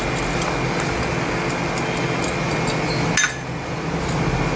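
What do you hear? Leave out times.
Plastic spatula stirring thick fruit custard in a metal saucepan: soft scrapes and small clinks against the pan.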